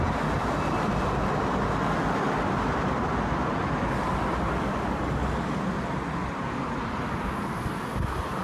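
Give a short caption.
Steady road traffic noise.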